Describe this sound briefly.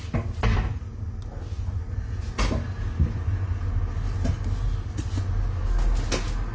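Kitchen cabinet door opening and shutting.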